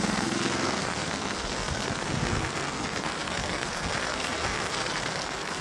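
Steady hiss of falling rain. A vehicle engine's hum fades out about half a second in.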